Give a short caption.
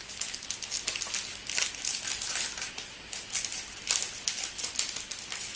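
Shiny foil trading-card pack wrapper crinkling in quick, irregular crackles as it is torn and peeled open by hand.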